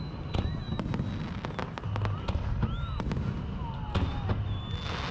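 Fireworks going off: an irregular string of sharp bangs, with several high whistles that rise and then hold briefly.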